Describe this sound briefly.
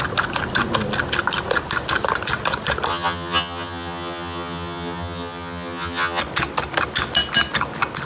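Fork beating eggs in a glass bowl: a rapid run of clinks as the fork strikes the glass.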